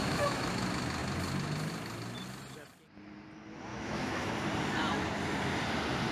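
Diesel city bus pulling away, its engine note rising, fading out about halfway through; after that, steady street traffic noise.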